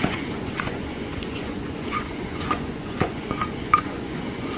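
Thick chocolate cake batter tipped from a bowl into a metal baking pan: a quiet stretch with scattered light clicks and a few short, faint ringing taps, spaced irregularly.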